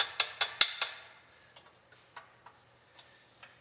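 Steel hand tools clinking against the Model A Ford's front axle and spring hardware: a quick run of sharp metal clicks in the first second, then a few faint ticks.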